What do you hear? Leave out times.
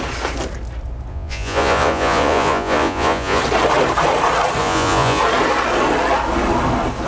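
A water jet from a hose spray gun hitting a car's front bumper, hissing and spattering off the paint as bug residue is rinsed off.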